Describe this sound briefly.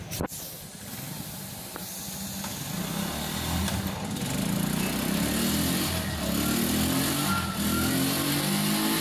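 Motorcycle engine revving up on a chassis dynamometer's rollers during a top-speed test, its pitch climbing in repeated steps as it accelerates.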